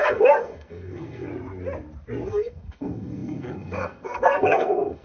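Dogs barking back and forth, a quick run of short barks and yelps.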